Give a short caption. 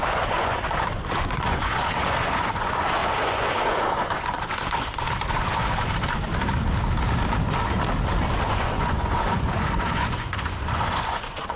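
Wind buffeting an action camera's microphone while skis slide and scrape across firm, wind-textured snow.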